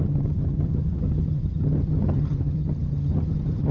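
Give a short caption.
Motorcycle on the move in traffic, heard from a bike-mounted camera: a loud, steady low rumble of wind buffeting the microphone mixed with engine noise, with other motorcycles riding close alongside.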